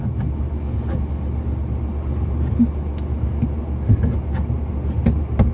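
Scattered sharp clicks and snaps of a blue plastic PEX pipe cutter being worked on PEX tubing, the strongest two near the end, over a steady low hum.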